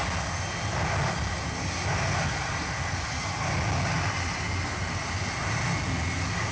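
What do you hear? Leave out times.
Jet engine of a jet-powered exhibition vehicle running at full power with a large flame. A loud, steady noise with a heavy deep rumble underneath, unbroken throughout.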